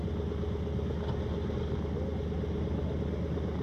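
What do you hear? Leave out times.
A B-17G's Wright R-1820 nine-cylinder radial engines running steadily at low power after engine start.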